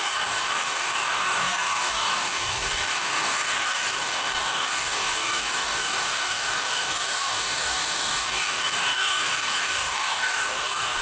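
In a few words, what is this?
hair dryer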